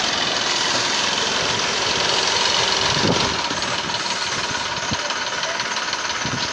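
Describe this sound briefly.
Massey Ferguson 9500 tractor's diesel engine running steadily under load as it pulls a loaded trailer through deep mud. A few short, sharp louder noises rise over it.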